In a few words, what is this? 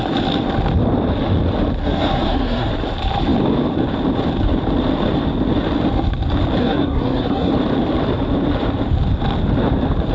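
wind and snowboard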